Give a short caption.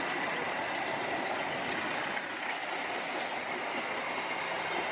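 Diesel-electric locomotive hauling a passenger train through a station at speed.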